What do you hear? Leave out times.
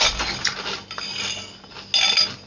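Metal spoon clinking and scraping against a bowl while scooping chocolate cereal balls in milk.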